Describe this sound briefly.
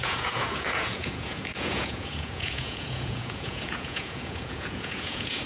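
Sharp plastic clicks and snaps as a gem-shaped plastic glitter container is handled and opened.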